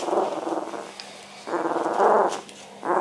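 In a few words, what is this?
puppy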